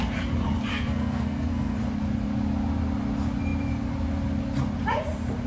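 A steady low hum with no change in level, plus a brief voice-like sound about five seconds in.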